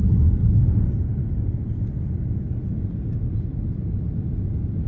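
Steady low rumble of jet airliner cabin noise, engines and airflow, heard from a window seat as the plane descends. It eases off a little about a second in.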